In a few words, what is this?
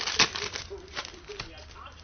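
card pack wrapper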